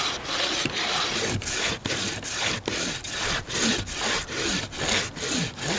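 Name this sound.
frame saw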